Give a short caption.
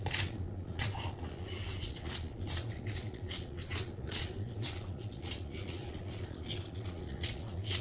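Poodle chewing a fresh lettuce leaf.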